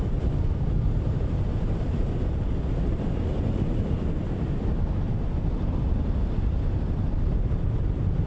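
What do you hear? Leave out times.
Steady wind rush on the microphone of a moving motorcycle, with the motorcycle's engine and road noise underneath.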